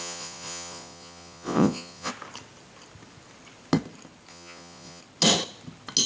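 Glass maple syrup bottle being handled on a table and its cap worked open: a few separate knocks and clinks, the loudest a sharp click about five and a half seconds in, with another just after.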